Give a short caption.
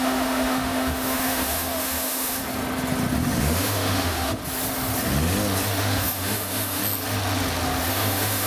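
Toyota 1SZ-FE 1.0-litre four-cylinder engine running with its throttle body open and the air filter off.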